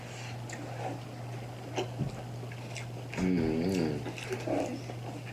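Close-miked chewing and wet mouth clicks from someone eating sauce-dipped seafood-boil food such as boiled egg. About three and a half seconds in there is a short hummed "mmm" of enjoyment, over a steady low hum.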